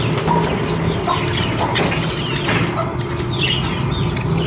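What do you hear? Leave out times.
Budgerigar chicks in the nest chirping and squeaking in short, scattered calls, with scuffling as they shift about, over a low steady hum.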